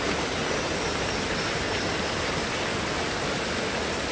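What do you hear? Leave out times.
Heavy rain falling steadily, with water pouring off a roof edge and splashing onto wet surfaces.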